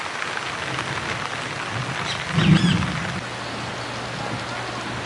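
Steady rain falling, an even hiss of drops. About halfway through, a short chirping call rises briefly over it.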